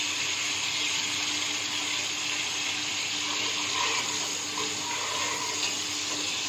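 Chopped onions frying in oil in an aluminium pressure cooker, a steady sizzling hiss, with a steady low hum underneath.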